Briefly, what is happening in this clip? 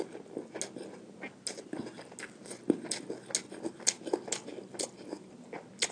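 Close-miked chewing and biting of a person eating jeera rice and fried buffalo tongue: a steady run of irregular wet smacks and small crunchy clicks.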